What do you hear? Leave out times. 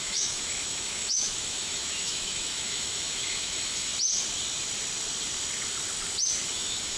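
Steady high-pitched insect drone.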